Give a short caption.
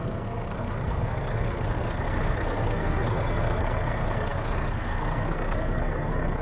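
Volvo FH 500 tractor unit's 13-litre straight-six diesel engine idling steadily.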